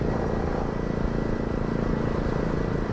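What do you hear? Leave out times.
Yamaha Sniper underbone motorcycle's single-cylinder engine running on the move, under heavy wind rumble on a helmet-mounted microphone.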